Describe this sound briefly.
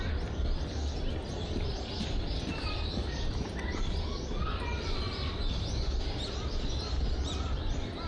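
Outdoor ambience of birds chirping and calling on and off, over a constant low rumble.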